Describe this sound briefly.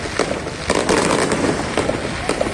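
Aerial fireworks bursting overhead: sharp pops over dense crackling.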